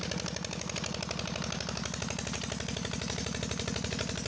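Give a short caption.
Diesel engine running steadily close by, with a fast, even knocking beat.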